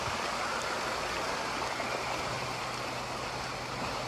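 Water cascading down the shallow steps of a children's water-play structure, a steady rushing splash.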